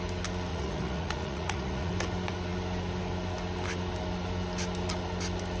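Scissors snipping through thin cured epoxy resin flash, a scattering of small sharp clicks at irregular intervals, over a steady low hum.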